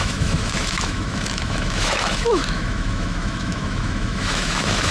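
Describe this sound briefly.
Footsteps in snow and the rustle of bags and clothing as gear is shifted in a plastic sled.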